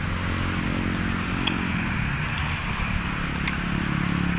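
An engine running steadily, with a thin, steady high-pitched tone above it.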